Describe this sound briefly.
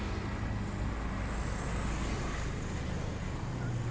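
Steady outdoor noise of road traffic and rushing water, with engine hum that swells and fades as vehicles go by.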